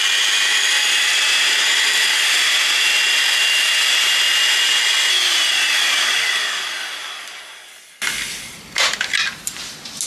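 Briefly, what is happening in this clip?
A wire whisk clicking rapidly against a glass bowl as a thick cream cheese batter is stirred.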